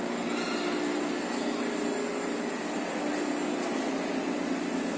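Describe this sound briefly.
Steady hum and drone of factory machinery in a tissue-paper converting hall.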